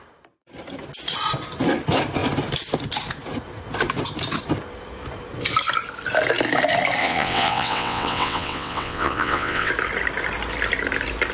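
A run of sharp clicks and knocks, then canned milk tea poured from two cans at once into a tall glass: a steady splashing pour whose pitch rises as the glass fills.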